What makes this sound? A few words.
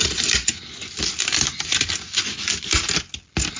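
puzzle pieces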